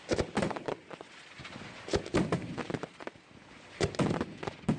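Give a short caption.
Italian aerial fireworks display.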